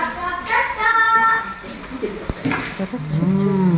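People's voices without clear words. A high voice holds a couple of sung notes about a second in, and a low voice hums one long note that rises and falls near the end. A single sharp click comes between them.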